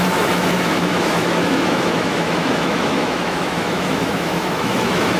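Korail Seoul Subway Line 1 electric train running past the platform at speed: a steady rumble of wheels on rail with a constant low hum.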